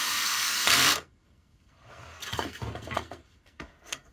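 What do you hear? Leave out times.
Cordless drill driving a screw into plywood.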